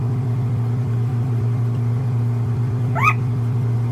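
A steady low hum, with a brief rising squeak about three seconds in.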